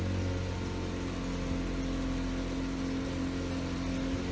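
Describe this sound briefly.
Motor boat's engine running steadily at cruising speed on the Nile, a low, even drone with a haze of wind and water noise over it.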